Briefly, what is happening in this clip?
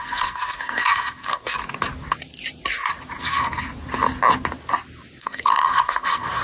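Stiff printed paper crinkling and creasing in irregular small crackles and scrapes as a cut-out paper dice is folded into shape by hand.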